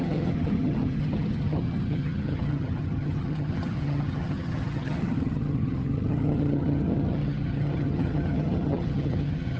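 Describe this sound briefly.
Yamaha WR155 trail bike's single-cylinder four-stroke engine running as the bike is ridden over a rocky dirt trail, heard from on the bike. The engine note rises and falls repeatedly with the throttle.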